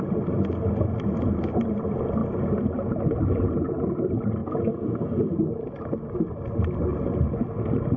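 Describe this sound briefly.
Underwater noise picked up by a diving camera: a dense rumble and gurgle of water with a faint steady hum and a few sharp clicks.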